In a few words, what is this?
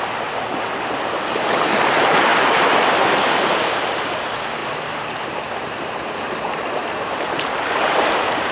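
ocean waves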